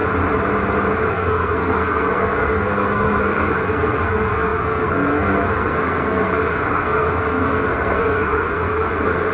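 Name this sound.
vehicle engine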